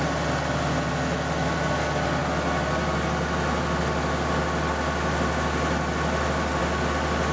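Kubota combine harvester running steadily at close range while unloading harvested paddy through its auger pipe into a trailer: a loud, even machine drone with several steady low hums.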